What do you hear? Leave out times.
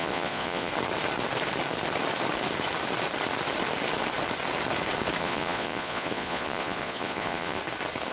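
Steady rain falling: an even hiss dense with the patter of drops.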